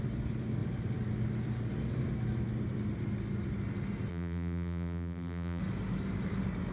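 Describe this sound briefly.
Diesel engine of a heavy rollback tow truck running as the truck drives slowly around.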